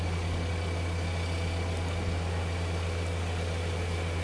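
Side-loader trailer's engine-driven hydraulic crane running steadily as its arms lower a shipping container: a deep constant hum with a thin, steady whine above it.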